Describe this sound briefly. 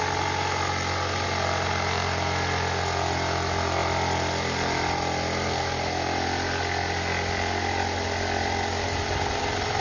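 Corded electric reciprocating saw running continuously with a steady motor drone, its pitch shifting a few times.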